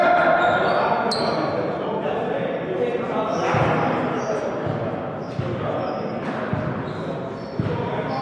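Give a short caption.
Basketballs bouncing on a hardwood gym floor among overlapping, indistinct voices, all echoing in a large gym hall.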